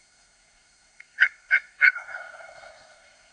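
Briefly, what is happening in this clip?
Wild turkey gobblers gobbling repeatedly, about five rattling gobbles, with runs of short sharp calling notes between them.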